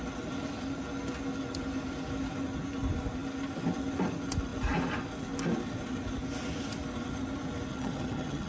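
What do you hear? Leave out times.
Wood fire burning in a small homemade stainless-steel tent stove, with scattered sharp crackles and pops over a steady low hum.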